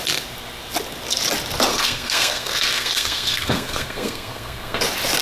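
Handling noise from unpacking: foam packing inserts and a cardboard box rustling, with scattered light knocks and clicks as parts are lifted out and set down.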